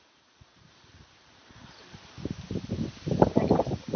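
Leafy shrub branches rustling close up, a dense crackle of leaves and twigs being brushed that sets in about two seconds in and grows louder near the end.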